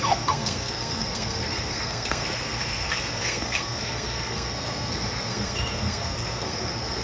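Steady, high-pitched insect chirring, with a few short puppy whimpers near the start.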